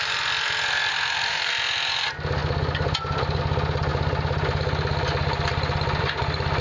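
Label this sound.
impact driver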